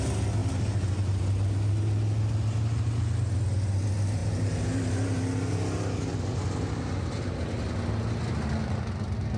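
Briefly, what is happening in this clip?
Engines of a pack of dirt-track modified race cars running hard around the oval in a heat race. They make a steady, loud drone whose pitch shifts a little as cars pass.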